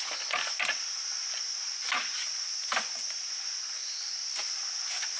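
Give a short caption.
Steady high-pitched drone of forest insects, with scattered sharp knocks and clatters.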